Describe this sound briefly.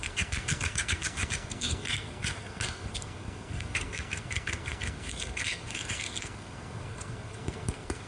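A pen tip scraping and breaking up pressed eyeshadow in a plastic palette, in bursts of rapid scratchy clicks.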